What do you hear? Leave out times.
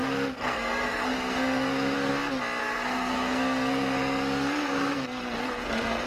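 BMW M3 E30 rally car's four-cylinder engine heard from inside the cabin, running hard at high revs with quick gear changes.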